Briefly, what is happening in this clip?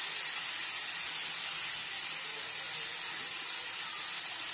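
Onions sizzling in hot oil in a non-stick frying pan.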